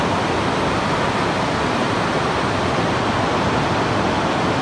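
Steady rush of creek water tumbling over a small rocky rapid.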